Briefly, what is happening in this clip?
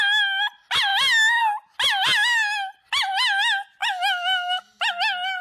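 A small long-haired dog howling.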